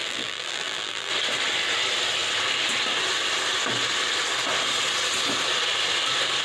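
Chicken breasts frying in sauce in a nonstick pan with a steady sizzle, while a spatula stirs and turns them, scraping and tapping the pan now and then.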